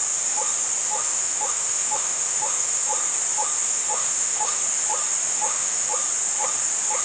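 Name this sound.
insects, waterhen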